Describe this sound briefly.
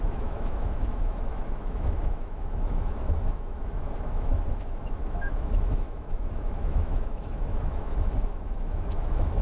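Steady road noise from inside a camper van's cab: tyre rumble and engine hum while cruising at about 45 mph on smooth pavement rather than the bridge's steel grating.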